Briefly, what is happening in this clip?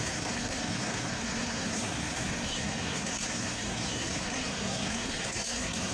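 Small farm tractor engine idling steadily, with a few short sharp sounds over it.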